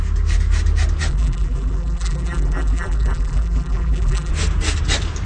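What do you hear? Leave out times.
Pond underlay being cut and rubbed around a bottom drain flange: a run of short, scratchy scrapes and rustles over a steady low rumble.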